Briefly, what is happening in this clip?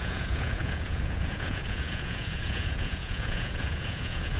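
Cruiser motorcycle engine running steadily at road speed, with wind noise on the microphone.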